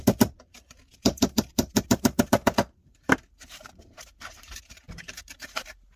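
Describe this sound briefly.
Sandpaper and thumbtacks being handled on a wooden block: quiet rustles and taps.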